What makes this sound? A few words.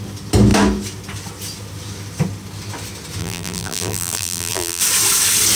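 water tap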